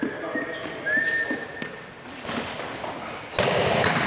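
Sneakers squeaking on the gym floor with light footfalls, then about three and a half seconds in a sudden loud rush of noise as play breaks out, with the sharp smack of a rubber dodgeball hitting.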